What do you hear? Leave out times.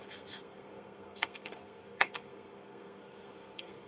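Knife slicing through a plastic-wrapped vegetable terrine set in gelatin, with faint crinkles of the plastic wrap and a few small sharp clicks over a steady low hum.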